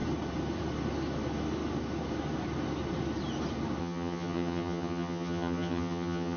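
Steady cabin drone of a Boeing 737-700 climbing out after takeoff, heard from a window seat over the wing: the CFM56 turbofans and the rush of air past the fuselage blend into one even, low roar.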